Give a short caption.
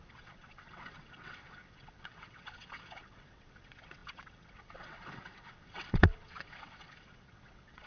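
Water splashing and sloshing in irregular bursts as fish thrash in a cast net being gathered by hand in shallow water.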